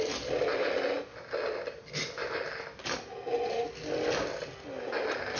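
Battery-operated toy dinosaurs' gear motors whirring in short spurts that start and stop, with sharp plastic clicks among them.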